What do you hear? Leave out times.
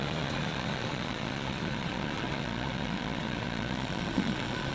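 Toyota Land Cruiser 200-series SUV engine running steadily as the truck pulls in slowly and sits idling.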